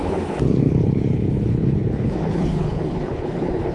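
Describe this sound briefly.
Road traffic heard from a moving bicycle: motorcycles and cars running close alongside.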